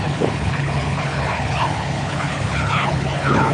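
Cars idling at a drag strip start line, a steady low engine drone, with faint voices over it.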